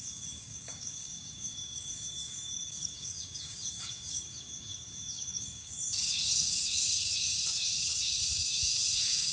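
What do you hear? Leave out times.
A faint, steady, high-pitched chorus of insects chirring.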